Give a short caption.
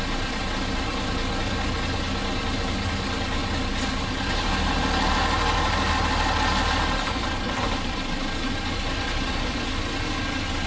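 Diesel engine of a Hino RC monocoque bus running steadily.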